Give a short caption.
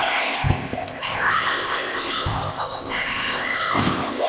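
Volleyball rally in a gym: the ball being struck and smacking the court.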